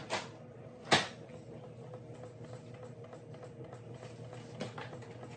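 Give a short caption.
Samsung front-load washer drum turning fast with a load of laundry while the machine balances the load for the spin. A steady motor hum and tone run throughout.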